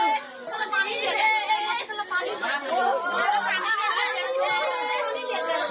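Several voices wailing and crying out over one another without a break: mourners lamenting a death.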